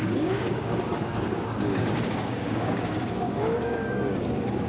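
A car engine running in a road tunnel, with pitch glides that rise and fall, heard over spectators' voices.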